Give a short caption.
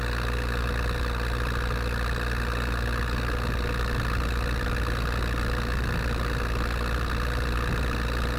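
Zetor 5211 tractor's three-cylinder diesel engine running steadily at road speed while pulling a load of wood, heard close to the upright exhaust pipe.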